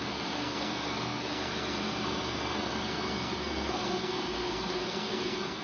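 Aldi WorkZone benchtop bandsaw with a 350-watt induction motor running unloaded, wheels and blade spinning. It is switched off about three and a half seconds in, and its hum drops in pitch as it runs down near the end.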